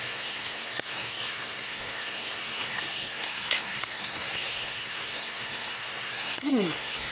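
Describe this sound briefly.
Steady hiss of tropical forest ambience while people walk through dense undergrowth.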